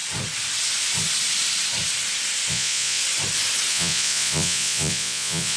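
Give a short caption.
A steam locomotive working under steam.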